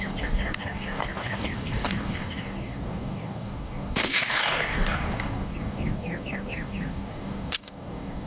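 A single shot from a Type 14 Nambu pistol firing 8mm Nambu about three and a half seconds in. An echo trails off over about a second.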